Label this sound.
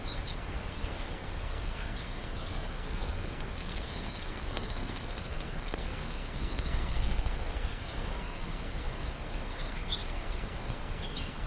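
bird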